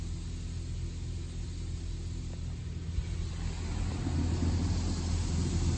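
Washworld Razor touchless car wash heard from inside the car during its clear coat sealant pass: a steady low hum, with the hiss of spray on the body and glass growing louder about four seconds in.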